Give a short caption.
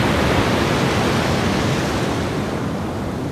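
Sea surf breaking and washing up the beach: a steady rush of noise that swells and eases as each wave comes in and draws back.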